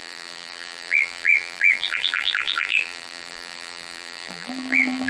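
A songbird singing the same short phrase twice: three spaced whistled notes quickening into a rapid run of notes. A steady high-pitched drone runs beneath.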